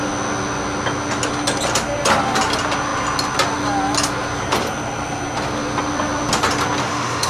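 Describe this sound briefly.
Automatic cookie-baking machine running: a steady hum under irregular metallic clicks and clacks as the hinged metal mold plates move along the line.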